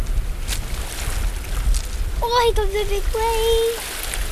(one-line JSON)
{"title": "Ringstead Bay, Dorchester, Dorset - Sounds of the shore", "date": "2015-08-21 15:15:00", "description": "Children from Dorset Beach School recording and talking about the sounds of the waves landing on the shore at Ringstead Bay.\nDorset Beach School is part of Dorset Forest School.\nSounds in Nature workshop run by Gabrielle Fry. Recorded using an H4N Zoom recorder.", "latitude": "50.63", "longitude": "-2.36", "timezone": "Europe/London"}